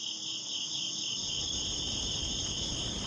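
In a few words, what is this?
insects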